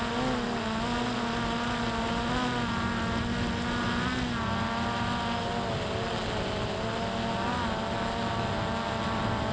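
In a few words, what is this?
drone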